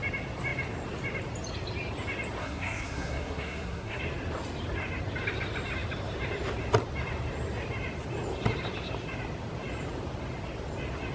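Footsteps of a hiker walking through woodland undergrowth and leaf litter, with two sharp snaps about six and a half and eight and a half seconds in. A rhythmic high chirping repeats underneath.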